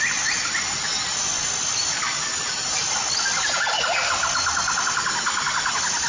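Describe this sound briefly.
Birds trilling.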